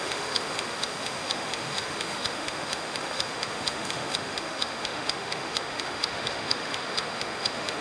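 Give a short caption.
Steady ticking of a Flow Mow time-lapse panning head as it slowly turns the camera.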